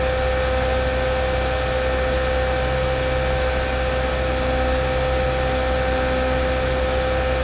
Sound effects > Other mechanisms, engines, machines
Personal battery powered fan - 3 (20cm away) MKE600
Subject : A small personal usb c battery powered fan. 4 Bladed about 5cm blade to blade. Date YMD : 2025 July 23 Early morning. Location : France indoors. Sennheiser MKE600 with stock windcover P48, no filter. Weather : Processing : Trimmed and normalised in Audacity.
FR-AV2, in-proximity, noise, Sennheiser, Shotgun-microphone